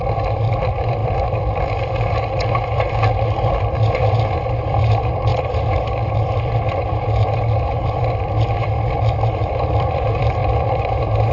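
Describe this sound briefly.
Steady rumbling wind and road noise on a bicycle-mounted camera's microphone while riding a steep climb, with no clear changes.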